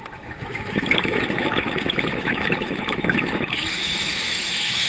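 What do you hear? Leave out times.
Scuba diver breathing through a regulator, heard underwater through a camera's waterproof housing.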